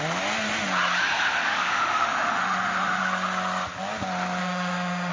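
Renault Clio hatchback's engine revving up over the first second and then held at high, steady revs, with a hiss of tyres skidding on the wet road from about a second in until nearly four seconds. The revs dip briefly about four seconds in and come straight back.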